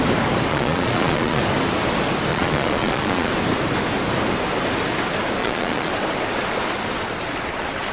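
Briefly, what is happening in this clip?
Sea waves washing onto a beach, a steady rushing surf that rises and falls in slow swells.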